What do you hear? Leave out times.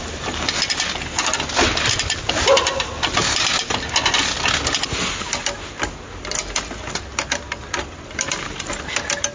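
Come-along hand winch being ratcheted: runs of sharp metallic clicks from the ratchet and pawl as the handle is pumped back and forth, hauling a heavy walnut log.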